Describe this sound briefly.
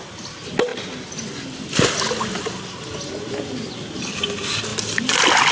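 Bamboo stake being worked into the muddy pond edge.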